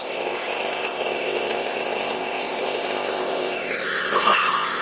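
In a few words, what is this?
chainsaw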